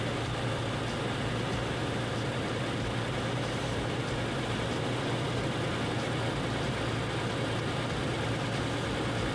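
Toyota Tacoma pickup's engine idling steadily, a low, even hum.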